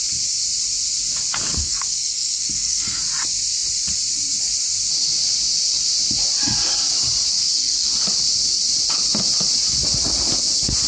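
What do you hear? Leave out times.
A kitchen knife clicks and knocks on a plastic cutting board while raw chicken thighs are trimmed.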